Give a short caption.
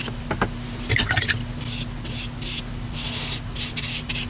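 Flat paintbrush stroking wet watercolour across watercolour paper: many short, soft brushing scrapes one after another, over a steady low hum.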